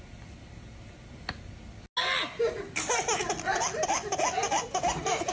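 A baby laughing in a quick run of giggles that starts about one and a half seconds in, after a quiet stretch with a single click.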